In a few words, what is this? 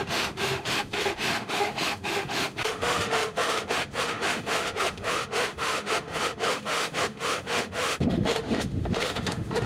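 hand saw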